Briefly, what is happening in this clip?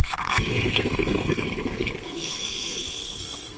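A scuba diver breathing underwater through an open-circuit regulator.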